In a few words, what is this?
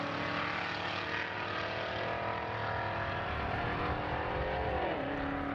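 race car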